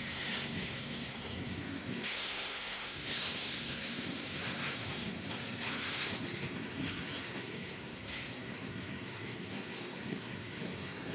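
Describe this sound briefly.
Freight train of open-top hopper cars rolling past close by: a continuous rumble of steel wheels on rail with repeated clicks.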